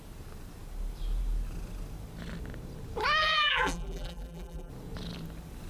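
An animal's call: one pitched cry that rises and then falls, lasting under a second, about three seconds in, over a low hum.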